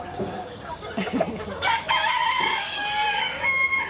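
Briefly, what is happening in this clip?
Rooster crowing.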